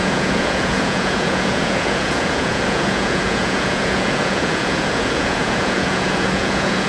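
DD16 diesel locomotive's engine running steadily at a distance, a constant hum with a faint low drone over it.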